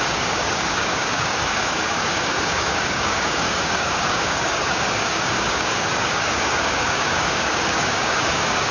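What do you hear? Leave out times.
Rain falling steadily, an even hiss.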